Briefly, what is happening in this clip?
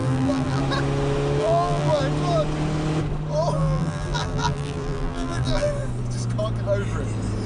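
Tuned VW Golf 1.9 TDI four-cylinder turbodiesel heard from inside the cabin under acceleration.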